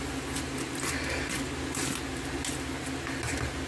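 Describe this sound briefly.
Hands handling and opening the foil pouch of a heated ration entrée: scattered crinkles and small clicks.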